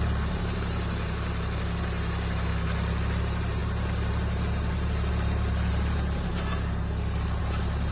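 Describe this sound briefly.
Massey Ferguson 240 tractor's three-cylinder diesel engine running steadily at low revs.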